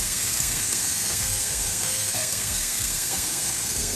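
Marinated chicken thighs sizzling steadily on a barbecue grill's grates, a hiss with a low rumble underneath.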